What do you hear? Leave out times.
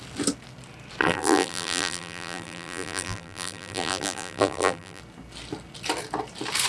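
A thin clear plastic bag crinkling and rustling as hands dig peso coins out of it, in irregular bursts.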